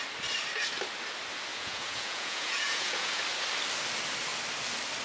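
Fish in masala gravy simmering in a wide pan, a steady bubbling hiss, with a few short knocks of a metal ladle against the pan in the first second and again about three seconds in.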